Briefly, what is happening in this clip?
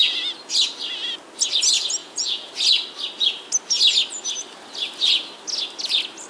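Small birds chirping and twittering in a busy chorus.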